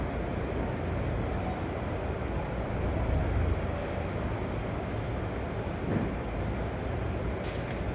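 Steady low rumble of a Toshiba rope-type elevator in motion, with a brief faint high beep about midway.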